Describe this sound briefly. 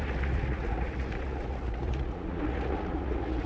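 Heavy wind buffeting on the microphone over the rumble of an electric scooter's over-inflated tyres on a frozen gravel path.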